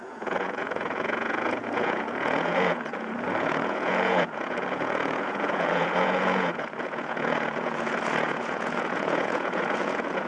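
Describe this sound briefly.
Yamaha Fazer YS250's single-cylinder engine running as the motorcycle rides along, mixed with a steady rush of wind and road noise.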